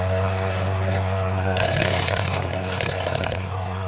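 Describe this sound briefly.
Stump grinder's engine running steadily under load as its cutter wheel grinds into a small tree stump.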